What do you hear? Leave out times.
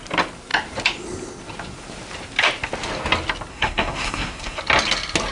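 Irregular light clicks, taps and rustles of cooker wiring being tucked back into the hob frame while the glass-ceramic hob top is handled.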